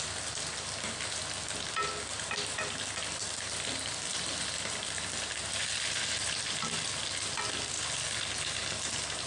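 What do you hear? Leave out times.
Egg-coated tofu cubes sizzling in hot oil in a wok, with a few clicks and scrapes of a plastic spatula against the pan as the pieces are turned.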